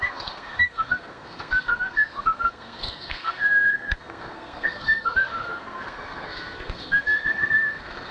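A person whistling a tune: short sliding notes strung together with a few longer held ones, over faint street background with scattered light knocks.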